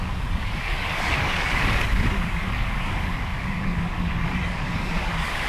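Small waves breaking and washing up a shingle beach, swelling about a second in and again near the end, with wind buffeting the microphone as a steady low rumble.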